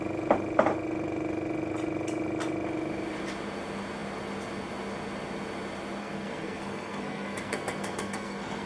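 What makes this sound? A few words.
lab equipment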